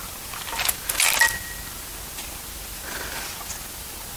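Metal engine parts clinking: a few light clicks, then one sharp metallic clink about a second in that rings briefly.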